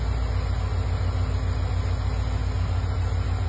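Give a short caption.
1977 Chevrolet Corvette's small-block V8 idling steadily with the hood open, a deep, even running note with no revving.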